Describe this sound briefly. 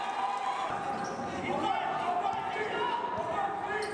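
Live court sound of a basketball game in a large gym: the ball bouncing on the court as players dribble, with players' and spectators' voices echoing in the hall.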